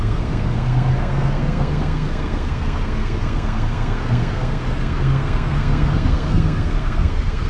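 The 2012 Honda Civic Natural Gas's 1.8-litre four-cylinder engine idling steadily, running with a misfire on cylinder 3 (code P0303).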